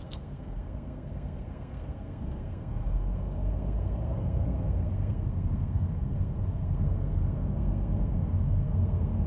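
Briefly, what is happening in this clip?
Car cabin noise: a steady low engine hum while stopped.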